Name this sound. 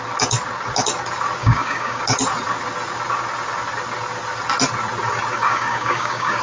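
computer mouse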